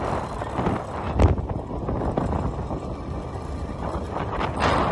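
Riding a motor scooter: wind buffeting the microphone over the rough, rattling noise of the ride, with one sharp thump about one and a half seconds in.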